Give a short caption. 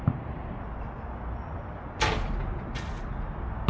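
Basketball being shot around on an outdoor court.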